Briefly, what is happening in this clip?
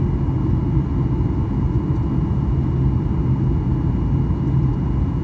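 Steady low rumble of a Boeing 737-800's cabin in flight: its CFM56 engines and the airflow over the fuselage, heard from a window seat, with a faint steady high whine above it.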